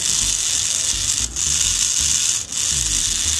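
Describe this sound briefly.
Small geared DC motor running under joystick control, its gearbox giving a steady high whir.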